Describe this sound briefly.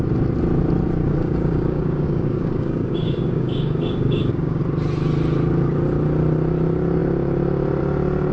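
Motorcycle engine running steadily under way.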